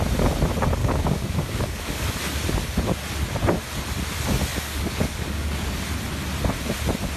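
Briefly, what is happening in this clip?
Wind buffeting the microphone on a moving boat, in loud, uneven gusts over the steady rush of sea water and waves.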